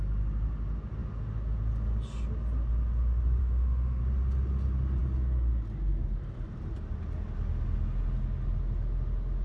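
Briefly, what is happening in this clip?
Car cabin sound while driving on a rain-soaked road.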